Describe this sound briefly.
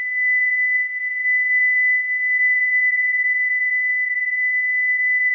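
Sine-wave test tones from a small speaker, picked up by a Shure Beta 87A condenser microphone.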